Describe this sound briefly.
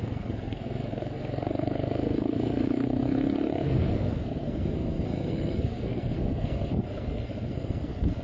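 KTM 690 SMC R's single-cylinder engine running under way.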